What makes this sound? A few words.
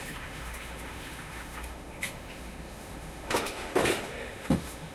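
pouring water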